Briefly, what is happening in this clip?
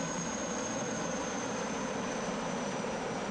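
Three large military transport helicopters flying past in formation, with a steady heavy rotor and turbine noise and a high turbine whine that falls slowly in pitch as they go by.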